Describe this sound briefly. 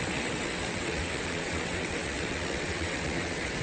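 Small mountain stream rushing over rocks in little cascades.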